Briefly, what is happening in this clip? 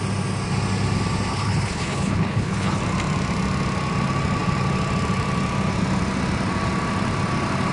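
Heavy diesel engine of a concrete pump truck running steadily at a concrete pour: a low drone with a thin, steady whine above it.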